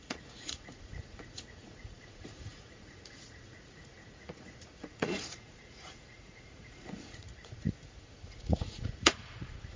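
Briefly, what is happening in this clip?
Knife cutting a peeled root vegetable on a cutting board: scattered sharp knocks and taps of the blade against the board.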